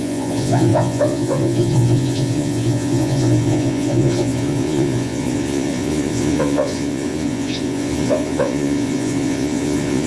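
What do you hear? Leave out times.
Handheld shower sprayer running steadily into a bathtub, the water splashing over a chicken and onto the tub floor.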